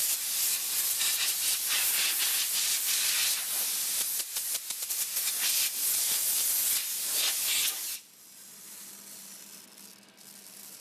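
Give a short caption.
Flame-polishing torch hissing as its small flame is played along acrylic edges.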